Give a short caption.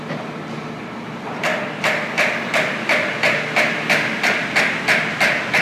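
Caterpillar stand-up rider forklift driving.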